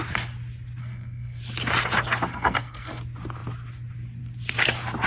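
Paper pages of a hardcover book being turned by hand: a couple of small clicks near the start, then two papery rustles, one about two seconds in and one near the end.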